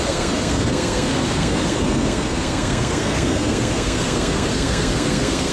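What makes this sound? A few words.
river rapids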